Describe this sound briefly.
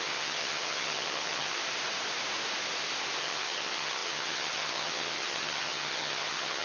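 Steady rushing of the Kuang Si waterfall's cascading water, an even hiss that does not change.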